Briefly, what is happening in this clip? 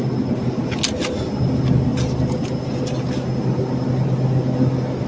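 Steady low hum of a supermarket's refrigerated meat case and store background, swelling and fading in stretches. Scattered light clicks and crinkles come from plastic-wrapped chicken trays being handled.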